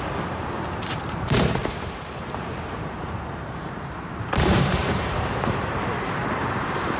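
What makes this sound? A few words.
fireworks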